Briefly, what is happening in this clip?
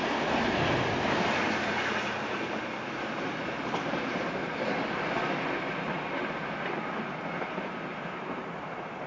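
Intercity train hauled by a General Motors diesel locomotive passing and moving away: the rumble and clatter of its wheels on the rails fade steadily.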